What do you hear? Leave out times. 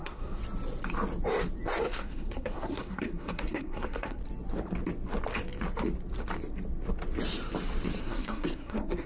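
Close-miked ASMR chewing of cooked prawn meat: a dense run of wet mouth clicks and smacks.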